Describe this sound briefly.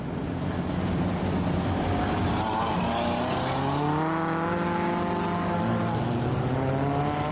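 Dirt-track race car engines running at low speed as the cars roll past on a slow lap.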